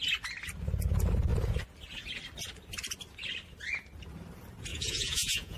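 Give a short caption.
Budgerigar warbling: a busy, continuous stream of high chirps, chatter and squeaks with brief pauses.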